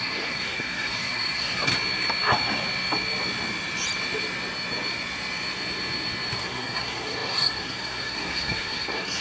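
Queensland Railways BB18¼ class steam locomotive simmering: a steady hiss of escaping steam with a constant high whine over it and a low hum that fades away near the end, with a few faint clicks and knocks.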